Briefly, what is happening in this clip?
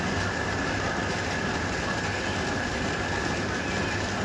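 A 5-litre wet grinder running steadily: its electric motor and turning drum make an even mechanical rumble with a constant high whine.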